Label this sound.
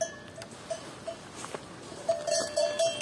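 cowbell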